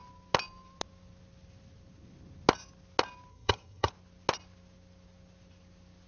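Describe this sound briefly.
Pistol fired in two quick strings.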